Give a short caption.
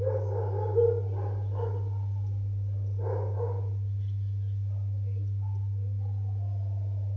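A steady low hum, with muffled intermittent sounds.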